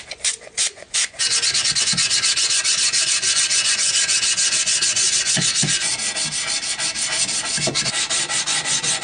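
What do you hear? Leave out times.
Hand sanding of powder-coated pressed-steel Tonka toy-truck parts with sandpaper.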